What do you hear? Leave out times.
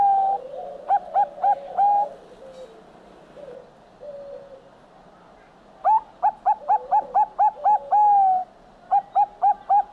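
Zebra dove (Bangkok perkutut) singing.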